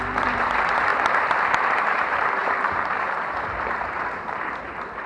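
Audience applauding at the end of a carol, slowly dying down toward the end. The last held chord fades out in the first half-second.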